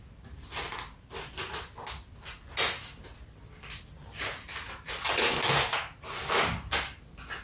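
Plastic film crinkling and crackling as it is peeled off a plastic food tray by hand, in a string of short irregular crackles that are loudest about two-thirds of the way through.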